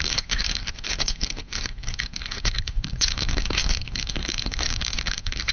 Sound effects > Objects / House appliances
Subject : Handling noises of a Fidget toy, a infinity cube thing. Date YMD : 2025 06 08 Location : Albi 81000 Tarn Occitanie France. Indoors Hardware : Tascam FR-AV2, Rode NT5. Weather : Night time Processing : Trimmed in Audacity.